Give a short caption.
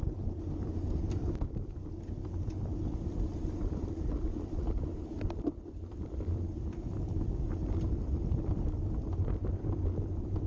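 Wind buffeting the microphone of a bike-mounted camera, with steady tyre rumble from a road bike riding at race speed.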